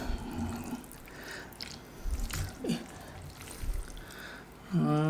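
Wooden chopsticks lifting rice vermicelli out of a glass dish of soup, with soft dripping and splashing of broth and a few light knocks. Near the end a man's voice begins a long drawn-out word.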